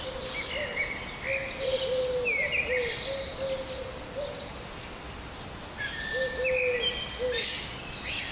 Nova Gorica, Slovenija, Ledinski Park - Pričja Budnica